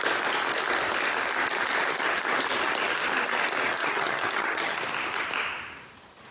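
Audience applauding, a dense patter of many hands clapping, dying away about five and a half seconds in.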